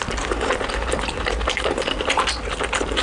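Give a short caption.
A person's close-miked eating sounds played at double speed: a dense run of wet chewing, lip smacks and clicks from eating rice and meat by hand.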